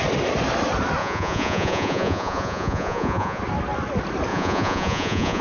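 Small sea waves washing up onto a sandy beach in a steady, surging hiss, with wind buffeting the microphone.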